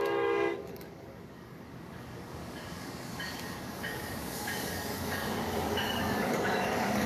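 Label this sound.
train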